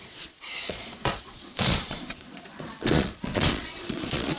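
A few dull knocks and thuds, like a cabinet door being shut and things being handled; four short knocks, the loudest about three seconds in.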